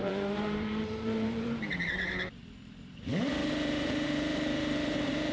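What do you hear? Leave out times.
Sport motorcycles revving hard and accelerating away, the engine pitch climbing and dropping again and again, with abrupt cuts between clips.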